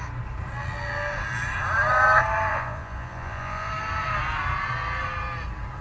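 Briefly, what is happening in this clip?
Cattle mooing: a series of drawn-out moos, some overlapping.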